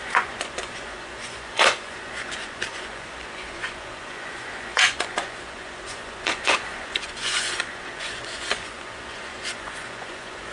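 Scattered sharp taps and clicks of a cardstock panel being knocked against a plastic powder tray to shake off excess white embossing powder, about half a dozen in all, the loudest about two seconds in, with a brief soft rustle near the end.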